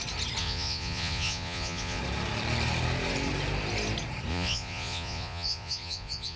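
Caged rosy-faced lovebirds giving short, sharp, high chirps, sparse at first and coming thick and fast over the last two seconds. Under them, for most of the first part, runs a steady rushing background noise with a low rumble.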